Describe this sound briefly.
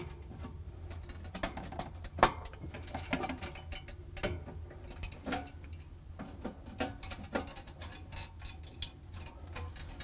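Needle-nose pliers clicking and tapping against the metal tabs of a refrigerator evaporator bracket as the tabs are bent closed over a new defrost heater. The clicks are faint and irregular.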